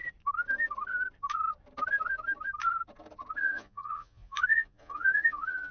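A person whistling a meandering tune in short gliding notes, with a few sharp clicks as screws are taken out of the instrument's metal case and dropped into a plastic parts bin.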